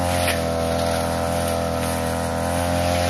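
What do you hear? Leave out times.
Backpack brush cutter's engine running at steady high speed as its 45 cm blade cuts through tall cogon grass, the engine note wavering slightly under load.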